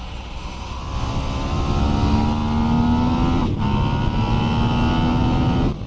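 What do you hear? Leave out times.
Ducati 999's L-twin engine heard from an onboard camera during a lap on track, with wind noise throughout.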